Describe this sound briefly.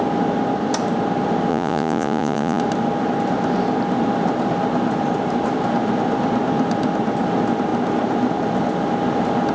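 Orion LZR 100 benchtop laser welder firing on a white gold ring: a couple of single pulses.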